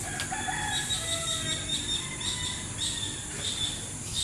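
High, short chirps repeating about twice a second, with a few brief thin whistled calls in the first second.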